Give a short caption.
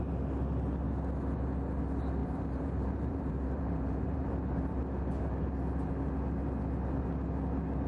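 Inside the cabin of an Airbus A320-family jet airliner in flight: the steady drone of its turbofan engines and rushing airflow.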